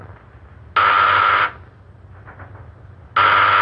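An electric buzzer on a laboratory electrical apparatus sounding twice, each buzz steady and well under a second long, about two and a half seconds apart, as its key is pressed.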